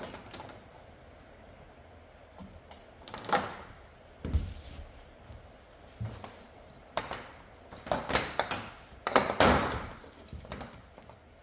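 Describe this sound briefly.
Irregular knocks, clicks and rustling from hands working a solar panel's cables and connectors on a camper van roof.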